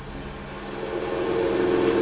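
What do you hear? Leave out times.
2019 Ram 1500's 3.6-litre Pentastar V6 with eTorque being revved and heard from the exhaust tip.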